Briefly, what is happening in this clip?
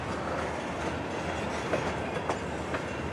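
Freight cars of a long train rolling steadily past: a continuous rumble with the wheels clicking over the rail joints.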